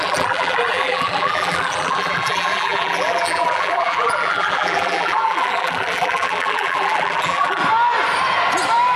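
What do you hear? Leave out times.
Basketball being dribbled and bouncing on a hardwood gym floor during play, under a steady mass of overlapping voices from players and spectators in a large hall.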